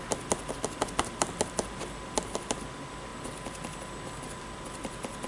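Quick light tapping of a foam sponge dauber dabbing paint onto a board, about five taps a second, growing fainter and sparser about halfway through.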